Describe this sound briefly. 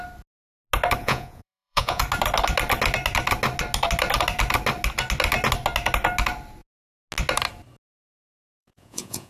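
Emulated keyboard sounds: bucklespring software plays recorded IBM Model M buckling-spring key clicks for each key pressed, in quick runs of typing broken by short pauses.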